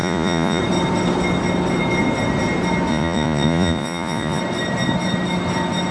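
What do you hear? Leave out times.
1942 GE 65-ton center-cab switcher locomotive's diesel running steadily as it pulls slowly along the track.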